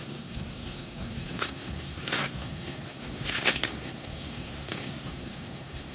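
Plastic wrapping crinkling by hand in several short bursts, the loudest about two and three and a half seconds in, as a wrapped item is unpacked.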